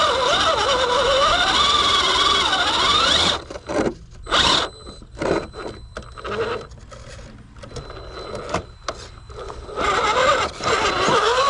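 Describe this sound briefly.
Electric RC rock crawler's motor and geared drivetrain whining as it climbs over boulders, the pitch rising and falling with the throttle. Its tyres and chassis scrape and knock against the rock.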